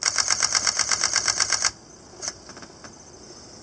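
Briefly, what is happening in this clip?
Camera shutter firing in continuous burst mode.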